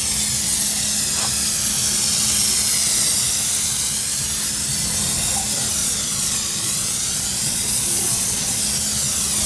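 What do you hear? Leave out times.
Aerosol can of Plasti Dip rubber coating spraying continuously: a steady hiss whose tone slowly sweeps up and down as the can is passed back and forth across the grille.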